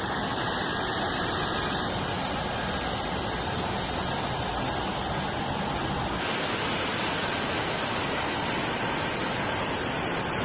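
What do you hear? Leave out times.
F-35B Lightning II's jet engine running at high power on a flight deck: a loud, steady rush of noise.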